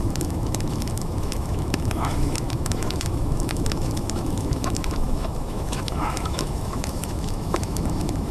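Campfire crackling, with many irregular sharp pops, while a wooden spatula stirs scrambled eggs in a small frying pan set over the fire.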